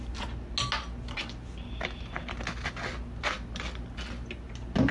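Clicks and crackles of a plastic ReaLemon lemon-juice bottle being handled and squeezed as juice is poured over raw conch in a glass bowl, with sharp clicks about a second in and a thump near the end, the loudest sound.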